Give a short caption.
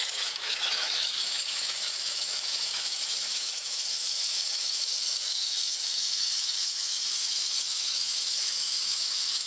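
O scale two-rail model trains running on the layout track.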